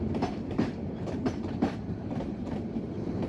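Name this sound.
passenger train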